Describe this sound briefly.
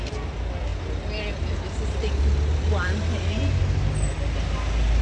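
City street traffic.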